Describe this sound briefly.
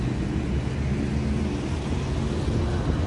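Street traffic.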